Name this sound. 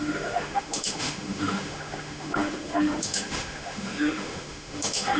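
computer mouse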